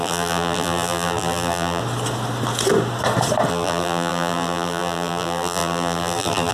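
Yu-Gi-Oh trading cards handled and flicked through by hand: short snaps and rustles of card stock, in a cluster about two and a half seconds in and again near the end.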